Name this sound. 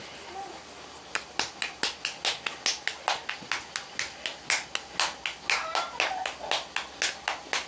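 hand patting dough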